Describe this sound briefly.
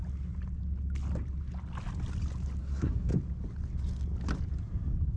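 Wind rumbling steadily on the microphone aboard a fishing kayak, with scattered knocks and taps as a small redfish is brought aboard.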